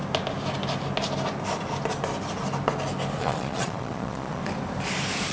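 Chalk writing on a blackboard: scattered light taps and scratches of the chalk, then a longer steady scrape near the end.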